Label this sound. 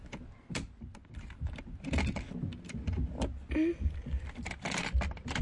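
plastic toy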